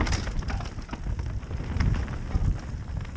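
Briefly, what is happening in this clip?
Mountain bike descending a rough dirt trail: wind buffeting the on-board camera's microphone and tyres rumbling over the ground, with frequent knocks and clatter from the bike over bumps.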